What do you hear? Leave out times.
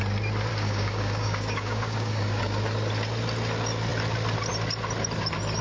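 Bulldozer's diesel engine running steadily under load.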